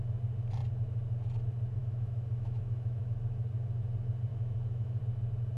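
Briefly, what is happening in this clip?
A steady low hum throughout, with a few faint, short clicks from a computer mouse being used to scroll and click through a desktop menu.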